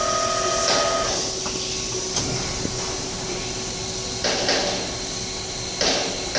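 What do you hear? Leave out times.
Catalytic converter shell spin-forming machine running.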